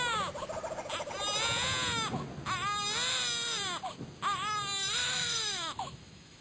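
Newborn baby crying in a run of rising-and-falling wails, about one a second, which stop about five and a half seconds in; a single sharp click comes near the end.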